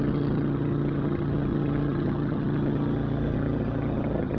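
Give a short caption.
Off-road vehicle engine running at a steady cruising speed.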